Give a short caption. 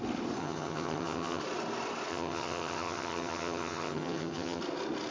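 A series of knocks as a wood blank is handled at a Jet lathe's headstock.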